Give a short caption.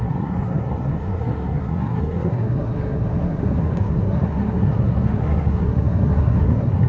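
A NABI 40-SFW transit bus's Caterpillar C13 diesel engine and ZF Ecomat six-speed automatic transmission, heard from the rear seat inside the bus while it drives. The engine's deep drone swells and eases several times, and there is no transmission howl.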